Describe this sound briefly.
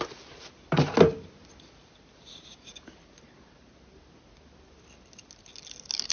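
The release liner being peeled off the 3M foam adhesive pad on the back of a wooden wall hook.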